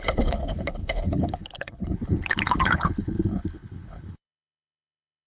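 Water gurgling and splashing around a hooked roach as it is pulled up to the surface, heard through an underwater camera, with a louder splash about two and a half seconds in. The sound then cuts off suddenly.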